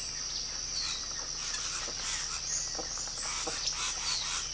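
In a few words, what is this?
heron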